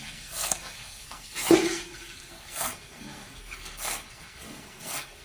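Milk squirting from a cow's teat into a plastic bucket during hand milking: a short hiss about once a second, in a steady rhythm. About one and a half seconds in there is a single louder knock.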